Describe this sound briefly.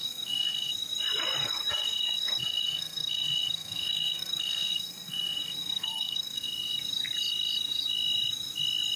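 Night insects calling.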